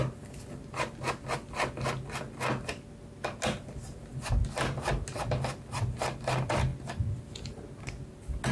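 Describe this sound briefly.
Screwdriver working the screws out of a laptop's plastic bottom case: a run of faint, irregular clicks and ticks as the bit seats and turns, with a few sharper taps of metal on plastic.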